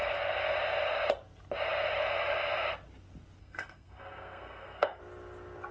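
Radio receiver static hissing on the CB frequency, dropping out for a moment just after a second in. About three seconds in the hiss goes quiet as the CB transmitter is keyed and its carrier quiets the receiver, leaving a faint steady tone with a few clicks.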